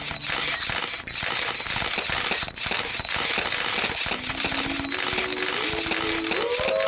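Dense barrage of rapid clicks over a hiss. About four seconds in, a tone joins that rises in a few steps and then holds.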